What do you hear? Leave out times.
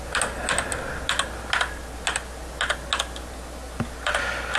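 Computer keyboard being typed on, a product key being entered.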